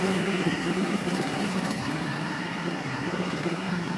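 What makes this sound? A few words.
tractor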